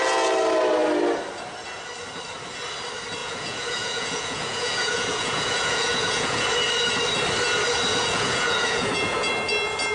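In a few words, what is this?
passenger train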